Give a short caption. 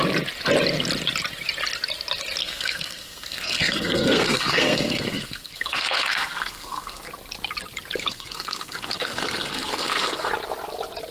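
Underwater sound picked up by a speargun-mounted camera: irregular bursts of water rushing and bubbling, about six of them, between quieter stretches of faint underwater hiss.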